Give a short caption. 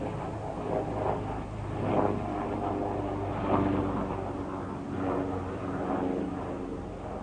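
Leonardo AW139 twin-turboshaft helicopter flying overhead.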